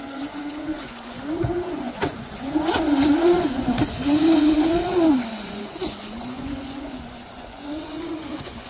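Delta Force 53 RC speedboat's motor running out on the water. Its whine rises and falls in pitch over and over as the boat changes throttle and turns, loudest a few seconds in.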